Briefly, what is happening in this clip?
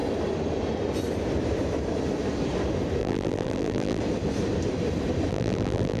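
Freight train of covered hoppers and tank cars rolling past steadily, its steel wheels clattering over the rails.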